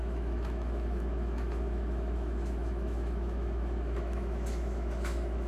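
Steady low mechanical hum, unchanging throughout, with a few faint clicks.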